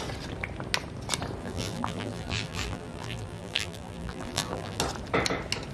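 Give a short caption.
Thick porridge boiling in an aluminium pot and stirred with a metal ladle: irregular pops, clicks and scrapes of the ladle against the pot.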